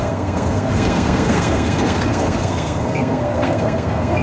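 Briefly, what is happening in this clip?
A 1949 two-axle type N tram pulling away and running along the track, heard from inside the car.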